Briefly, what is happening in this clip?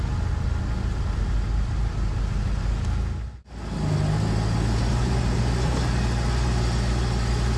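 Jeep Wrangler TJ driving slowly along a snowy dirt trail: a steady low engine drone with tyre and road noise.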